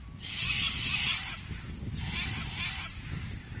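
Birds giving harsh, screechy calls in three bursts of about a second each, over a steady low rumble.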